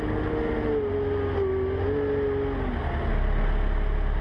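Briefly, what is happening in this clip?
Cat 299D XHP compact track loader's diesel engine running as the machine travels, with a whine that rises and falls in pitch as it moves.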